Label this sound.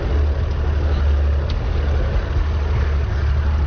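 boat engine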